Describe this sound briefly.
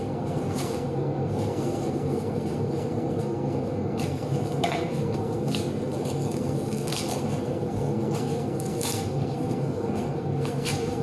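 Dry red onion skins crackling and rustling as they are peeled off by gloved hands and dropped onto a pile of loose skins. The crackles come irregularly, over a steady low hum.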